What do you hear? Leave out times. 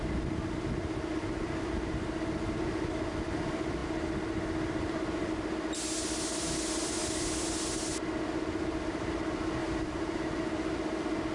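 Diesel engines of a Type 148 fast attack craft running steadily under way: a continuous drone with a strong steady hum over a low rumble.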